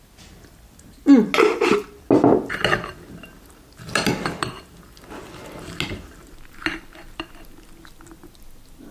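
A metal spoon tossing a dressed salad in a glass bowl: a few bursts of clinks and scrapes of metal on glass, with the soft shuffle of the wet vegetables between them.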